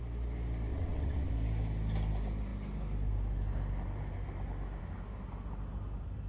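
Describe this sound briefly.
Twin-engine jet airliner on final approach.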